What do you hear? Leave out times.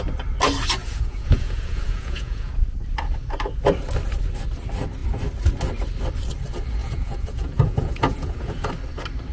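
Irregular small clicks, taps and light knocks from a screwdriver and hands working at an RV power converter's mounting screws and wiring.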